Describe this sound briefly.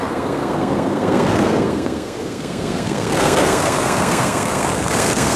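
Wind rushing over the microphone of a skydiver's camera during a parachute canopy swoop.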